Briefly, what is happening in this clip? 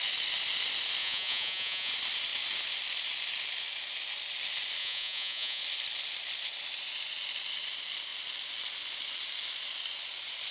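Underground lawn sprinkler heads blowing out compressed air with a spray of water mist.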